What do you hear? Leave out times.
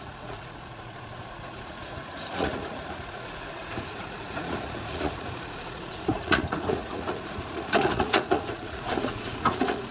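Automated side-loader garbage trucks. First, one truck's diesel engine runs as it drives up, with brief hisses from its air brakes. After a cut, a Heil side-loader's mechanical arm works a recycling cart.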